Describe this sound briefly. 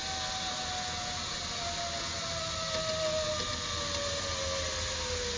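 Zip line trolley pulleys running on the cable: a whine that slowly falls in pitch as the incoming rider slows toward the platform, over a steady hiss.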